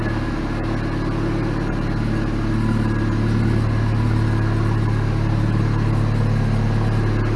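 A 1995 Mazda Miata's 1.8-litre four-cylinder engine idling steadily.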